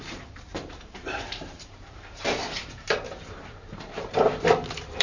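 Heavy rusted steel access door being pushed open, creaking and scraping in several short strokes.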